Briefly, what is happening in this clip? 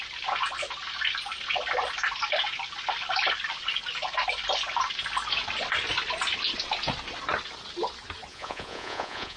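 Water trickling and dripping from a rock overhang into a shallow pool.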